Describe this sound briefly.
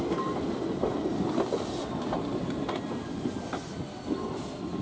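Nagano Electric Railway 3500 series electric train rolling slowly past at close range through the station's pointwork, wheels clicking over rail joints with faint squeals on the curves.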